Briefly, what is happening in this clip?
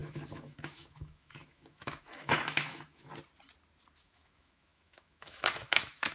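Deck of oracle cards being shuffled by hand.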